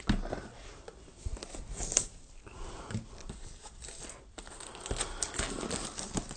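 Cardboard product box being handled and opened by hand: scattered taps, scrapes and rustling, turning into a denser stretch of crinkling for the last couple of seconds.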